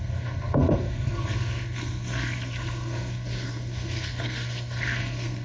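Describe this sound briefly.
Hands rubbing dry seasoning into the skin of a raw turkey, a soft rubbing and rustling, over a steady low hum.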